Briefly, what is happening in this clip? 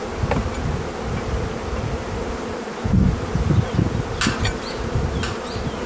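Honeybees buzzing around an opened hive: a steady, even hum of many wings.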